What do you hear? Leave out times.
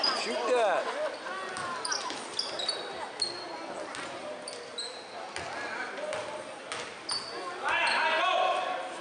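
Basketball game play on a hardwood gym floor.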